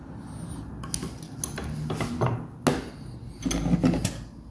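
Light clicks and small metal knocks of a thin metal tube being handled and set into the jaws of a bench vise, a few scattered taps with a short cluster near the end.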